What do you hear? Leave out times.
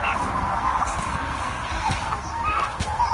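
A couple of faint strokes of a knife drawn through a hand-held sharpener.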